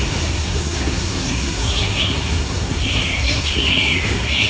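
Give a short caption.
Woodland songbirds singing faintly, a continual overlapping stream of short chirps and trills from several birds, over a steady low background rumble.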